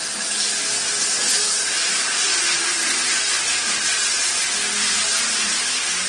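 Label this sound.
shower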